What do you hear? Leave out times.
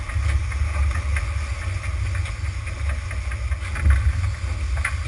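Sportfishing boat's engine running low and steady, with scattered light clicks and knocks over it.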